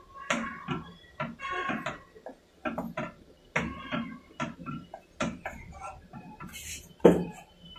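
Wooden spatula stirring egg curry in a pan: light, irregular clicks and knocks of the wood against the pan, with one louder knock about seven seconds in.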